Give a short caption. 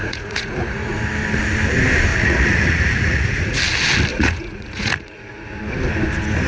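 Racing jet ski's engine running hard, its pitch rising and falling with the throttle, while the hull slaps through the water and throws spray in a few sharp splashes.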